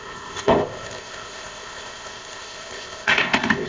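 Aluminium pressure-cooker lid set onto the pot with a single metal clank about a second in, over a steady sizzle of beef ribs cooking in the pot with no water. Near the end comes a quick run of metal clicks and clanks as the lid is handled by its handle.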